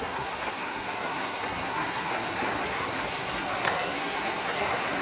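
Shallow river water running steadily over stones and pebbles.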